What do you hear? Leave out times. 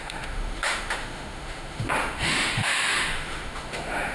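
Four sharp, isolated cracks of airsoft gunfire, the third trailing off in a brief hiss.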